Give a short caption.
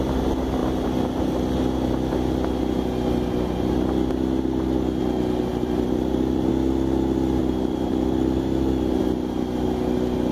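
Outboard motor of a coaching launch running steadily at cruising speed.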